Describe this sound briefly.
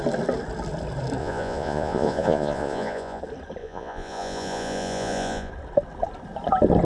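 A scuba diver breathing through a regulator underwater.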